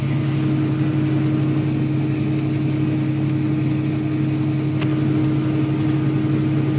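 Steady drone inside a moving coach bus: a constant low engine hum with road noise, unchanging in level.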